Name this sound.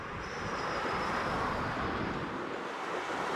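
steam whistle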